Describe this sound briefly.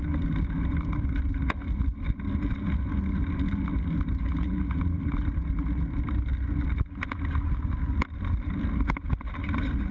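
Mountain bike riding fast on dirt singletrack: steady wind rumble on the microphone with frequent clicks and knocks as the bike jolts over bumps.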